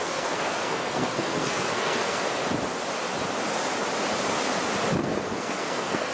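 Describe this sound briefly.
Rough sea surf and strong wind in a steady, loud rush of noise, with the wind buffeting the microphone.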